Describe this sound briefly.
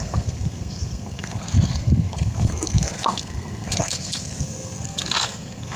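Shallow seawater splashing and sloshing around wading feet and a bucket, in short irregular bursts, with a few sharp plops.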